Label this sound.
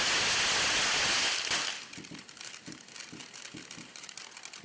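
firework fountain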